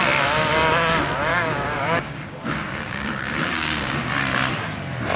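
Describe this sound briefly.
Motocross bikes racing on a sand track, their engines revving hard with the pitch swinging up and down again and again as the throttle is worked over the bumps and jumps.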